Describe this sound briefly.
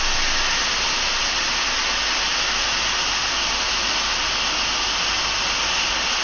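Hot air rework station blowing a steady hiss of air through its nozzle, reflowing solder on a small surface-mount fuse being fitted to a PS4 motherboard. The hiss shifts in tone a couple of times.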